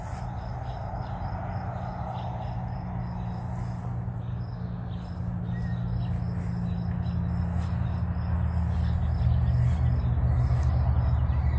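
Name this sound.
cricket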